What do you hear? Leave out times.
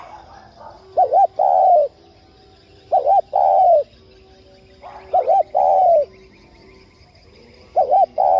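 Spotted dove cooing.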